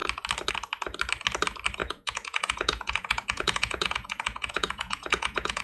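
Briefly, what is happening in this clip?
Fast typing on a Mountain Everest Max mechanical keyboard fitted with Cherry MX Speed Silver linear switches lubed with Krytox 205g0 and HyperX Pudding doubleshot PBT keycaps. A few single key presses.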